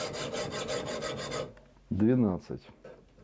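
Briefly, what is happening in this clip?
Steel knife blade being sharpened on an abrasive.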